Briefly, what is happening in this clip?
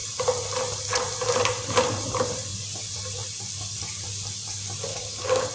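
Diced onion, garlic and green chilli frying in oil in a non-stick pot: a faint, steady sizzle. Scattered light clicks and taps come as chopped carrots are tipped in from a plate and stirred.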